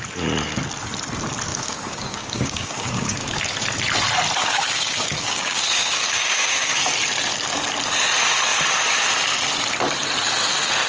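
A whole fish deep-frying in a pan of hot oil, sizzling and bubbling steadily. The sizzle grows louder about three seconds in, as a slotted spoon stirs and moves the fish in the oil.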